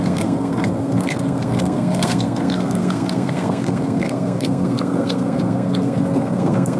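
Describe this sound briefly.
Cats chewing and crunching whole raw day-old chicks, small bones cracking in irregular sharp clicks over a steady low hum.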